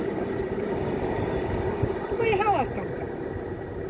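PKP SM42 'Stonka' diesel-electric shunting locomotive running as it moves away, its engine drone slowly fading. A short pitched call sounds about two and a half seconds in.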